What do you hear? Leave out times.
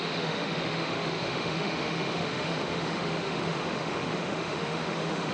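Airbus A320-232's IAE V2500 jet engines running as the airliner rolls out along the runway after landing, a steady roar.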